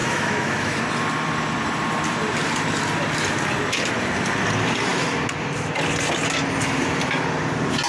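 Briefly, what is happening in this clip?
Engine of a heavy machine running steadily.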